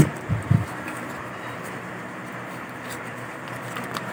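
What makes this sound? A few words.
clicks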